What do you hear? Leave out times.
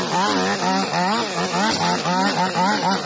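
Petrol brushcutter running and revving up and down in repeated swells as it cuts through brambles and long grass.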